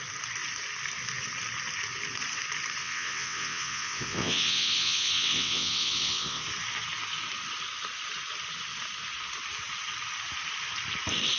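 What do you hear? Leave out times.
Beef tapa slices simmering in their soy-sauce and vinegar marinade in a frying pan, the liquid bubbling and sizzling with a steady hiss that swells in spells. A few short knocks break through now and then.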